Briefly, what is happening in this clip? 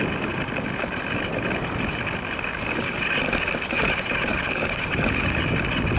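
Wind buffeting the microphone of a kite-lifted camera rig, surging and easing in gusts over a faint steady high whine.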